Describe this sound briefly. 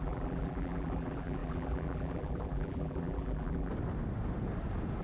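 Wind rushing over a bicycle-mounted camera's microphone at about 45 km/h, a steady loud rush mixed with road and traffic noise.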